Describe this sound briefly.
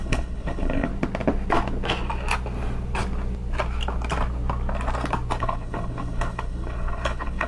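Plastic blister pack of a Hot Wheels die-cast car card being opened: irregular clicks, crinkling and scratching of plastic and cardboard.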